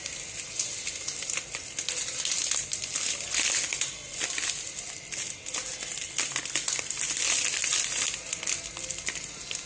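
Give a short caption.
Thin plastic flour packets crinkling and rustling in the hand as flour is shaken out of them into a steel bowl, in faint, irregular bursts.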